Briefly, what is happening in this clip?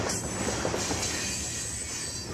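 Freight cars of a long train, mostly tank cars and covered hoppers, rolling past close by: a steady rumble and rattle of steel wheels on rail with a constant high wheel hiss.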